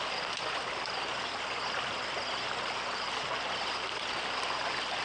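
A stream running over rocks, a steady rush of water, with a few brief sharp clicks on top of it.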